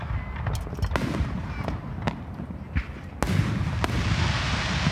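Aerial fireworks shells bursting: a string of sharp bangs at irregular intervals over a low rumble, with a steady hiss coming in about three and a half seconds in.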